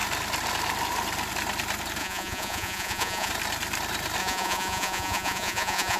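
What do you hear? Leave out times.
Volvo BM 430 tractor's diesel engine running steadily under load, mixed with the fast, steady clatter of an IH sickle bar mower's reciprocating knife cutting standing oats.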